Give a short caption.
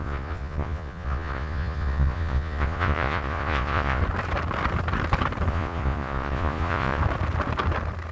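Riding wind rushing over the microphone of a moving motorcycle, swelling and easing several times, over the low steady hum of the motorcycle's engine.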